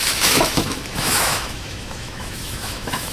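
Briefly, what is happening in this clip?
Cardboard and plastic packaging of a Google Wifi box being handled and opened: irregular rustling, scraping and small clicks.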